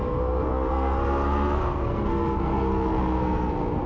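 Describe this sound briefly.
Yamaha R1 inline-four sportbike engine at high revs, heard onboard. Its pitch climbs through each gear and drops sharply at each shift, several times, over a steady rush of wind.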